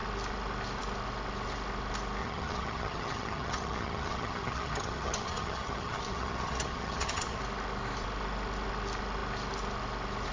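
Steady hum and hiss of room tone, with a few faint clicks about halfway through.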